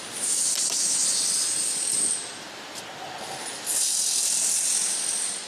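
Bicycle ride noise: the bike rattling and its tyres running over paving, with two sharp clicks about a second in and a high hissing rush from about four to six seconds.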